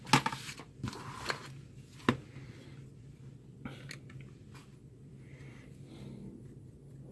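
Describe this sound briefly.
Sharp plastic knocks and clatter as a handheld plastic-cased voltage tester is picked up, turned over and set down, with its test leads shifting.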